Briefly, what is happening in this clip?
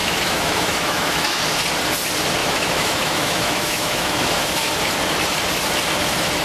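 Automatic facial tissue production line running: a steady, dense, hiss-like machine din from the conveyor and packing machinery, with a faint steady hum under it.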